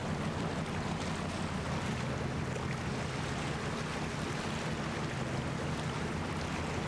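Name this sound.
ship engine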